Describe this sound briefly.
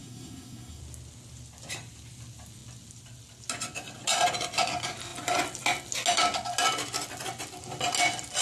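Egg frying in deep hot fat in a small cast-iron skillet, with a steady sizzle.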